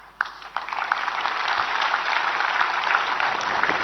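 Audience applauding: a faint, steady patter of many hands clapping that starts about half a second in.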